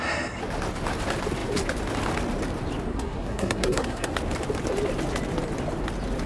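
Domestic pigeons in a rooftop coop cooing softly, with scattered faint clicks over a low steady background rumble.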